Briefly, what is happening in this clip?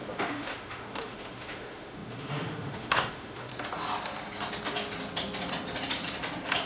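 Hands handling self-adhesive plastic turbulator strips and pressing them onto a foam model-plane wing: scattered light rustles, ticks and taps.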